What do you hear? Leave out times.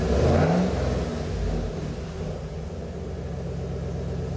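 Ram 1500's 5.7-litre Hemi V8, just started and idling through a catless exhaust with the electric cutout closed, so the exhaust runs through a QTP screamer muffler.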